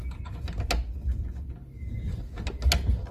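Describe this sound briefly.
Hand ratchet turning a hex bit socket on the oil drain plug of a BMW N20 engine, giving irregular clicks and metallic clatter over a low rumble.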